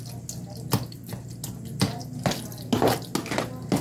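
Several light, sharp knocks and clicks of a kitchen utensil against a dish, at irregular spacing, while the macaroni-and-cheese mixture is being worked.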